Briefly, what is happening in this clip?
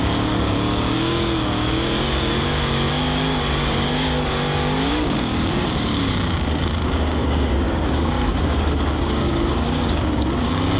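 On-board sound of a 410 sprint car's V8 engine at racing speed on dirt.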